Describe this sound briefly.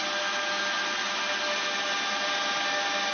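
OTT Tornado edge banding machine running, the motors of its trimming units spinning with a steady whine made of many pitches at once. A few faint ticks sound through it.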